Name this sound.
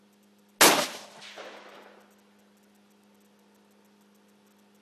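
rifle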